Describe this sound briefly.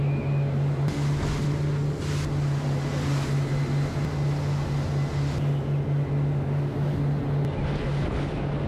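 Twin Suzuki outboard motors running at speed, with the hull slapping through choppy swell and spray hissing past.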